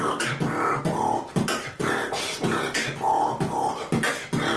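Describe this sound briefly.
A man beatboxing a drum-kit pattern with his mouth: a fast, steady run of kick, snare and hi-hat sounds with short voiced notes in between, in a freestyle groove.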